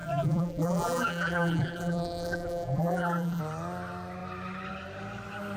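A Toyota sedan's engine revving hard while its rear tyres squeal in a drift. After a few short blips it revs sharply about half a second in and falls away, then climbs again and holds high, with a steady tyre squeal over it.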